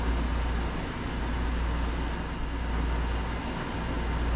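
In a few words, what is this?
machine hum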